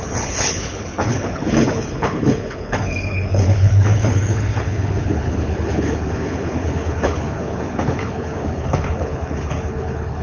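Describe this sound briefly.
Express passenger train running on a curve, heard from an open coach doorway: steady wheel-and-rail rumble with scattered clicks.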